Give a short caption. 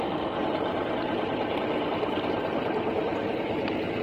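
Outboard boat motors idling, a steady even running noise with no changes.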